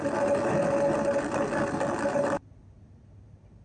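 Magical Movers Mulan spinner doll whirring steadily as it spins like a plastic top on a hard tabletop, with a constant hum-like tone. The whir cuts off suddenly about two seconds in.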